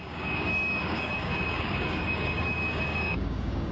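A steady high-pitched whine over an even hiss, cut off abruptly about three and a half seconds in, after which a low rumble takes over.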